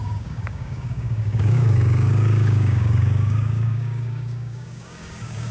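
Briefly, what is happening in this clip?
Motorcycle engines on a narrow lane.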